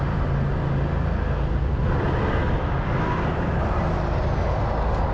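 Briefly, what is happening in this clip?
Steady road-traffic noise heard from a moving bicycle: a continuous low rumble of vehicle engines and road noise, with a few faint, brief high squeaks above it.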